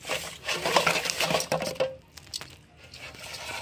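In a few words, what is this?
metal basin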